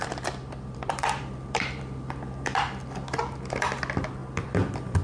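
Clear plastic packaging tray being handled as a power bank is taken out of it: irregular sharp clicks and crackles of stiff plastic, about half a dozen over a few seconds.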